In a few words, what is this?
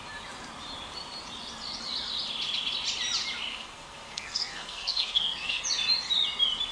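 birds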